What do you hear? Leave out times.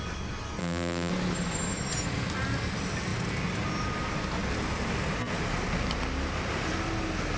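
Dense city traffic on a wet street.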